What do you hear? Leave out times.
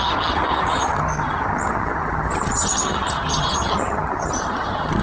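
Small songbirds at backyard seed feeders chirping and calling, many short high notes and quick falling chirps throughout, over a steady background hiss.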